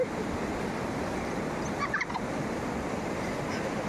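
Steady rush of river water pouring over a low weir, with a brief high warbling call about two seconds in.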